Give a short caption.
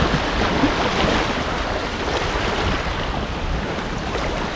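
Wind buffeting the microphone with a low rumble, over a steady rush of small waves on the water.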